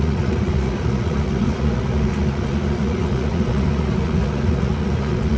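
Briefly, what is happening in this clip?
A steady low rumble with a faint hum, unchanging throughout: a motor or engine running.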